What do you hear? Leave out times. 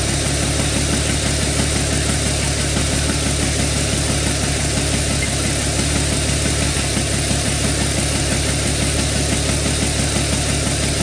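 6.9 litre diesel engine cranked steadily by its starter without firing, the long crank that purges air from the fuel system and injectors before a first start.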